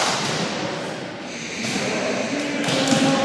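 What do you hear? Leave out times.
A volleyball being struck by hands and forearms during a rally.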